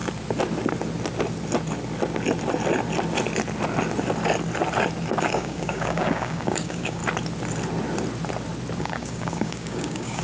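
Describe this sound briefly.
Close-up eating.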